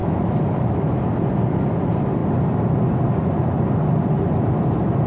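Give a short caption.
Steady cabin noise of a Boeing 777-300 in cruise: an even, low rush of airflow and GE90 engine noise heard from a window seat beside the engine.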